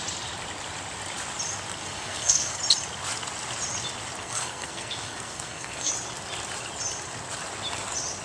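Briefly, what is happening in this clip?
Light rain falling on a garden pond: scattered drops plinking into the water over a steady soft hiss.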